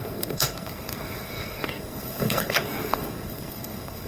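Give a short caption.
Scattered sharp clicks and light handling taps as small USB-C tester boards are pushed into a laptop's USB-C ports.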